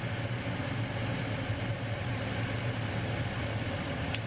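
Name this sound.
truck engine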